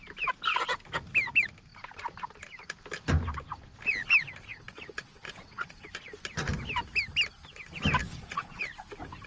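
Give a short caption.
A flock of Cornish Cross broiler chickens clucking and peeping in many short, overlapping calls.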